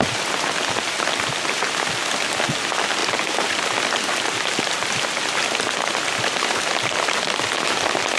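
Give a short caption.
Steady heavy rain, with many sharp close drop hits scattered through the hiss.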